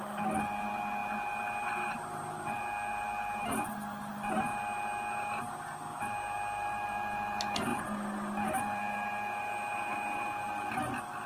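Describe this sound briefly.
Drawing CNC machine's stepper motors whining steadily as they drive the pen.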